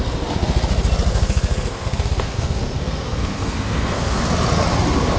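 Motorcycle engine running with a fast, even pulsing rumble, loudest about half a second in; a thin steady whine joins in near the end.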